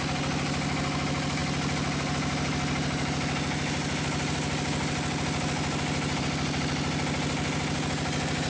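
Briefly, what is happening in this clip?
Band sawmill running as its vertical blade saws lengthwise through a teak log: a steady machine hum with a continuous hiss of the cut over it.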